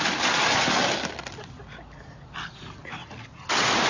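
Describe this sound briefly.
Ice cubes crunching and clattering as bulldogs step and paw through a plastic paddling pool full of ice. The sound comes in two spells.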